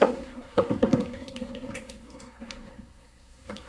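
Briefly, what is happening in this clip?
Water splashing and dripping in short, irregular bursts as a wet, thin Polaroid emulsion sheet is lifted out of its water bath with a brush.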